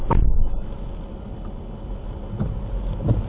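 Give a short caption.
Low, steady rumble inside a car's cabin, broken by several dull knocks and thumps.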